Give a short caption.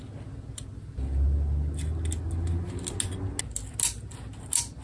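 Hard plastic clicks and snaps from a 3D-printed ratchet mechanism being assembled and handled: scattered single clicks.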